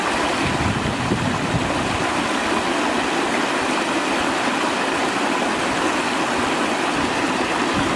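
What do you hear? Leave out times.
Shallow stream rushing over rocks, a steady wash of flowing water.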